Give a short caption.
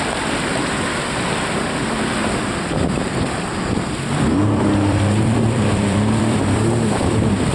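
Jet ski engines running over choppy water, with heavy wind noise on the microphone and water splashing.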